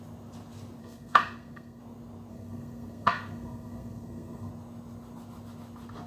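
Two sharp clatters of kitchen utensils or dishes on the counter, about two seconds apart, each ringing briefly, over a steady low hum.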